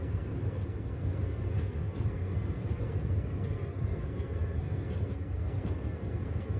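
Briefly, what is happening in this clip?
Steady hum from the hob under the wok while the sauce cooks.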